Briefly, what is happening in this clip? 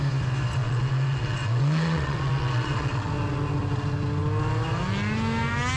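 Snowmobile engine revving up and falling back again and again as the sled rides through deep snow, its pitch rising and dropping with the throttle. The sound changes abruptly several times.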